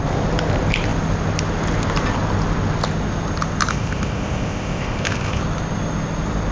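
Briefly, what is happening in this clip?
Eggs cracked onto a crepe on a griddle: a few sharp shell cracks and clicks.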